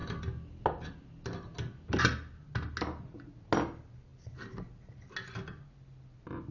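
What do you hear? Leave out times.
Irregular metal clicks and clanks from a screwdriver turning the bolt of a homemade bearing puller, pressing a circular saw armature's shaft out of its stuck, burnt bearing.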